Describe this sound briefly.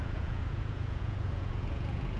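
Ride-along sound of a motorbike in town street traffic, heard from the bike itself: its engine and road noise under a steady low rumble, with surrounding cars and scooters.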